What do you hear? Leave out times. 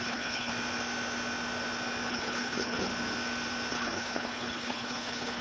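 Steady electrical hum over a low hiss of background noise.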